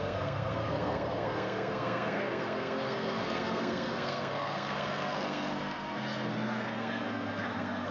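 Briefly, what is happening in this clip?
Engines of small pickup race trucks running hard as they lap an asphalt oval.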